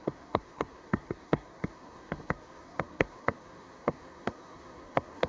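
A stylus tip tapping on an iPad's glass screen while handwriting. It gives sharp, irregular clicks at about three a second as each stroke starts and ends.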